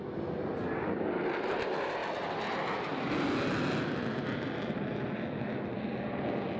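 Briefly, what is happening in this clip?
F-16 fighter jet's engine noise overhead.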